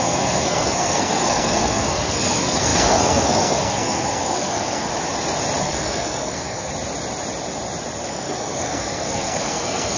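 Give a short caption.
Small waves breaking and washing up a pebble beach.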